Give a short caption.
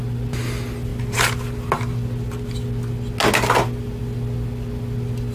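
Handling noise: a scattering of light clicks and knocks as a rod with a baitcasting reel and a plastic spool of braided line are picked up and set down on a table.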